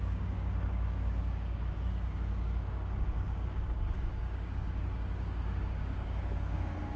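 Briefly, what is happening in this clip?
Volkswagen Caravelle T6's 2.0 TDI four-cylinder diesel idling steadily, heard from outside around the back of the van.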